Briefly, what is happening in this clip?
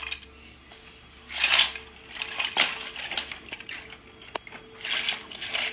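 Toy train track pieces, wooden and plastic, clattering and knocking as they are handled, in scattered clicks and short rustles.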